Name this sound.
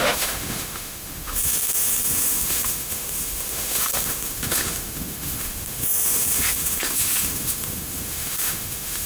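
gear handling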